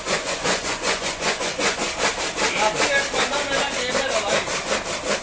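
Electric chaff cutter chopping green fodder stalks as they are fed in: a fast, even chopping rhythm of about five cuts a second from the flywheel blades.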